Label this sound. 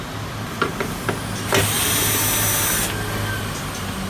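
cordless drill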